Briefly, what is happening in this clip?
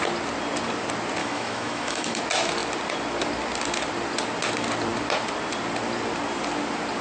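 Jia Xing Magic 2x2 plastic puzzle cube being turned by hand.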